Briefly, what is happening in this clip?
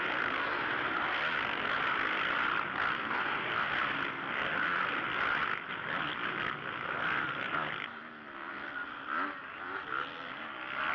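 Motocross bike engines revving hard.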